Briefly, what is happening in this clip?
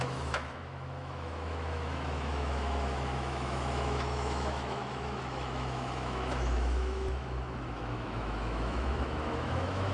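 Hyundai wheel loader's diesel engine running and revving up and down as the machine drives and lifts cotton bales with a clamp attachment.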